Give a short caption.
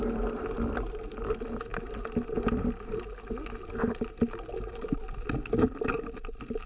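Underwater noise of water moving and gurgling, with many small clicks scattered throughout.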